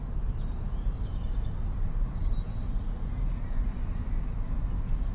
04:45 Berlin, Königsheide, Teich - pond ambience
Deutschland